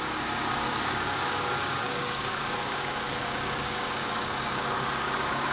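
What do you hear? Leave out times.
Honda B16A2 1.6-litre VTEC four-cylinder engine idling steadily.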